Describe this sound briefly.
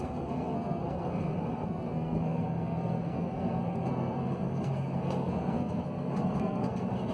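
Engine and road noise heard from inside a moving vehicle's cabin: a steady low drone whose engine note shifts down and back up in pitch as the vehicle changes speed.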